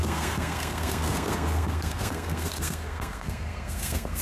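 Cardboard box being handled and opened: irregular knocks, taps and scuffs of the cardboard, over a low handling rumble that eases after the first moment.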